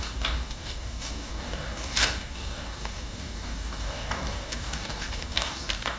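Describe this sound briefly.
Packaging being torn and pulled open by hand: scattered crinkling and small rips.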